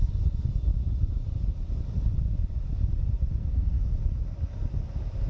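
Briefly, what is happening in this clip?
Motorcycle on the move: heavy fluttering wind rumble on the microphone, with the sound of the bike running down the road underneath.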